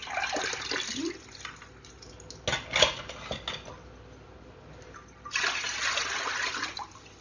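Soaking water draining and splashing into a sink as a potted orchid is lifted out of its water-filled planter, then a sharp knock, then the planter's water poured out into the sink for about a second and a half near the end.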